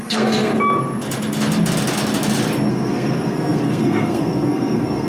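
Kone EcoDisc gearless traction elevator travelling down, heard from inside the cab: a steady low rumble of the ride, with a clatter about half a second in and a faint high whine from about halfway.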